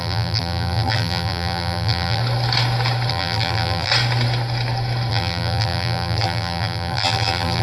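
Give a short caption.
Electric fireplace log insert playing its simulated wood-fire crackle.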